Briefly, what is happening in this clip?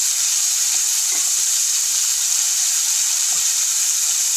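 Chopped onions and green peppers frying in oil in a metal pan, a steady sizzle, with a wooden spoon stirring through them and lightly scraping the pan.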